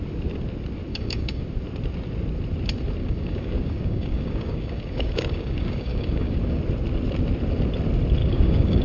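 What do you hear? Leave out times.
Mountain bike riding along dirt singletrack, heard from the bike: a low rumble of tyres on the trail and wind buffeting the microphone, growing louder as speed picks up. Scattered sharp clicks and rattles come from the bike over the rough ground.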